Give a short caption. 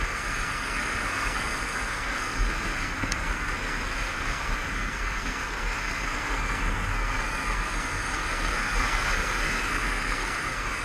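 Motorcycle riding along at steady road speed: engine running under a constant rush of wind over the helmet-mounted microphone.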